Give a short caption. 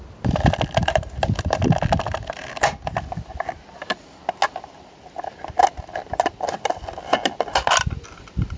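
Plastic case of a Singer Heavy Duty sewing machine foot pedal being handled and prised open: a run of clicks, snaps and scraping of plastic, with dull knocks in two busy spells.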